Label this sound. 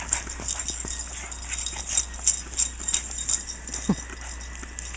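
footsteps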